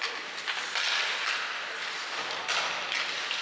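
Hockey skates scraping and carving on the ice, with a few sharp clacks of sticks and puck.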